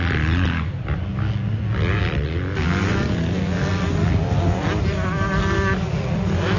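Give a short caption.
Several motocross dirt bikes revving around the track, their engine pitch rising and falling as riders open and close the throttle and shift through the gears.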